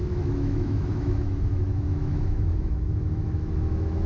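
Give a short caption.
Dacia Logan Cup race car's engine heard from inside the cabin, running hard under load, its pitch repeatedly climbing and stepping down through the gear changes.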